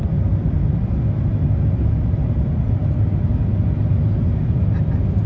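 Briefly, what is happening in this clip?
Cabin noise of an Airbus A350 climbing after takeoff: a loud, steady low roar from its Rolls-Royce Trent XWB engines and the airflow, heard inside the cabin at a window seat.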